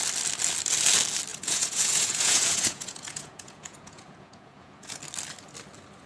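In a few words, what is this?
plastic packaging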